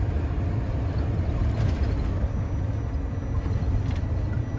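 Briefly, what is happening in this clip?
Steady low rumble of a front-engined Hino AK bus running at speed, heard from inside the cabin.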